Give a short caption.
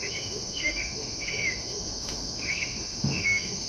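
An unidentified songbird singing in the dark before dawn: short, high phrases in quick runs of several.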